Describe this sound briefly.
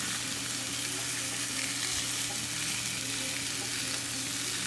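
Hot dogs frying on a Blackstone flat-top griddle.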